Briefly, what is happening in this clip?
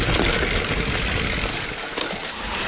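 Mountain bike riding down a rough, stony singletrack: a heavy rumble of wind on the microphone, with tyres crunching over the ground and the bike rattling and clicking over bumps.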